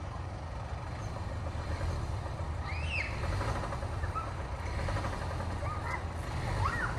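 A 2016 Kia Optima engine idling with a steady low rumble. The owner says it has an audible knock, which he takes for rod knock after the engine ran low on oil.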